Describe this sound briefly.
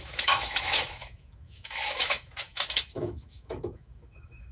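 Steel tape measure pulled out and handled against the wooden wall framing, in several bursts of scraping and rattling with sharp clicks.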